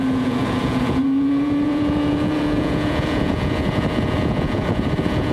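Johnson 90 hp two-stroke outboard running under way at speed, a steady engine note that steps slightly higher about a second in. Water and wind rush along the moving hull.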